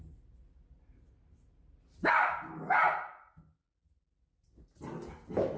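Bedlington terrier puppy barking: two loud, sharp barks about two and two and a half seconds in, then a string of quieter, lower barks and grumbles over the last couple of seconds.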